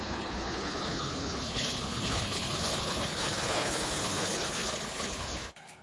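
Twin-engine jet airliner flying low overhead on approach to land, a loud steady jet noise that cuts off suddenly near the end.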